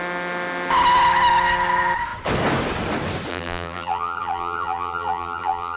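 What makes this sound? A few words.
truck horn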